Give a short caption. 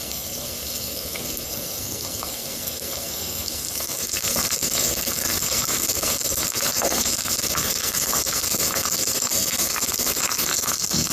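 Panko-breaded jalapeño poppers deep-frying in oil heated to 350 °F.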